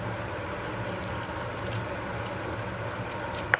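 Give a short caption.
Ramen broth boiling in a nonstick wok over a steady low hum, with a few sharp taps as chopped cabbage is scraped off a plastic cutting board into the pan with a wooden spatula.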